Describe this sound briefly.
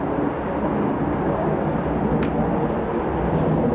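Jet airliner (Airbus A321) flying overhead.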